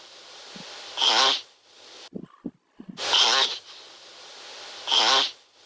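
Turtle breathing: sharp, hissing exhalations about every two seconds, each followed by a softer drawn breath, with a few low clicks near the middle; the short sequence repeats.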